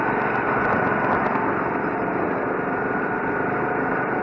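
Go-kart engines running steadily while under way, heard from on board a kart, with a faint steady whine above the engine noise.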